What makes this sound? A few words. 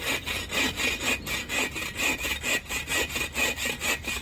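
bow saw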